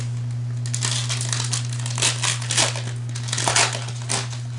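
Plastic wrapper of a trading card pack crinkling in short irregular bursts as it is torn open and handled, over a steady low hum.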